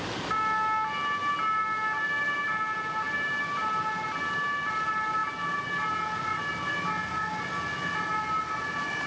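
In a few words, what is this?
police siren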